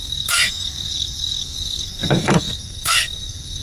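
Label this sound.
tractor engine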